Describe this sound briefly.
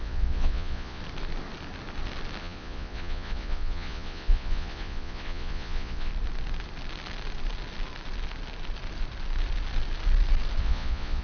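Heavy rain falling steadily, over a deep, uneven rumble.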